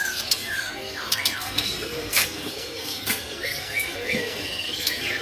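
Several caged birds chirping and calling: short whistled notes that slide up and down, mixed with brief squawks and scattered sharp clicks.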